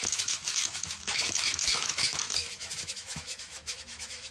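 Plastic dice-stacking cup swept in quick circles over a smooth tabletop, its rim scraping the surface while the dice inside rattle and click against each other and the cup wall. Busiest for the first two and a half seconds, then lighter.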